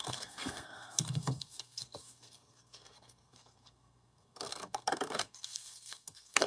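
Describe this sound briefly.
Paper rustling and being handled, with a few sharp clicks and taps.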